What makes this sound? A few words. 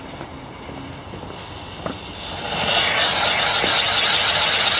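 firework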